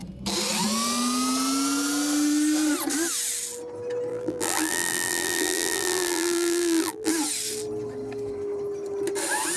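Corded electric drill boring bolt holes for hinges through the sheet-metal base of a steel drawer unit, run in about four bursts with short breaks. The motor's whine rises as it spins up, and a hiss is heard while the bit cuts the metal.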